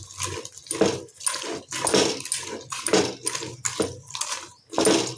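A spoon stirring and scraping thick vegetable masala with whole spices in a pot, a run of short scrapes at about two or three a second.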